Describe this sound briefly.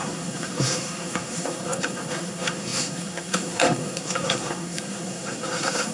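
Sheets of paper being handled and shuffled on a desk, with a few light taps and clicks.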